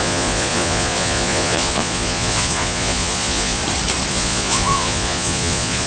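Steady outdoor background hiss with a few scattered faint clicks and ticks.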